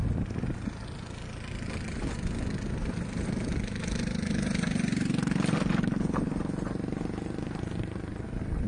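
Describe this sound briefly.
Motorcycle engine running steadily while riding along a rough, cracked concrete road, with wind rumbling on the microphone.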